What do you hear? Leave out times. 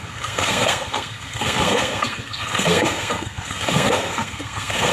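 Pond water being bailed by hand with a shallow round pan.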